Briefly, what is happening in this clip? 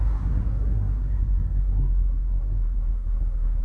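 Steady low rumble of a car being driven along a street: engine and road noise.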